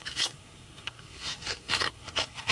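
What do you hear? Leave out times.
Sickle blade shaving and scraping along a green bamboo strip in quick repeated strokes, with many small clicks. After a few scattered taps.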